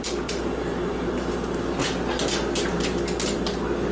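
Butt of a knife tapping the shell of a hard-boiled egg to crack a circle in it: three quick sharp taps at the start, then a run of fainter taps and shell clicks, over a steady low hum.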